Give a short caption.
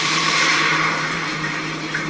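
Sizzling from a frying pan on the stove.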